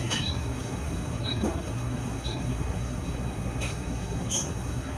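Stainless steel tongs clinking a few times against a large aluminium stockpot while stirring spaghetti in boiling water, over a steady low rumble.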